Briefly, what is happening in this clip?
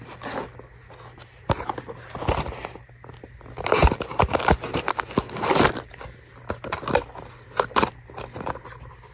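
A small cardboard Tomica toy-car box being opened by hand.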